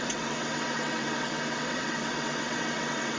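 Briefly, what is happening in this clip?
A few sharp clicks and taps from handling parts and tools at a circuit board.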